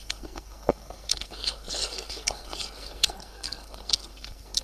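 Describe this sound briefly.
Close-up mouth sounds of a man chewing rice and buffalo-innards curry: wet chewing, lip smacks and many small clicks.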